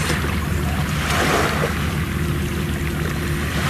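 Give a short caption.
Steady low hum of a moored warship's machinery.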